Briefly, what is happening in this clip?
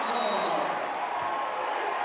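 Basketball game sound in a gymnasium.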